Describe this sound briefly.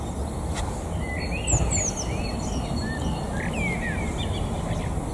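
Garden birdsong: several songbirds singing and chattering, with short high whistled notes repeated in pairs, over a steady low background noise.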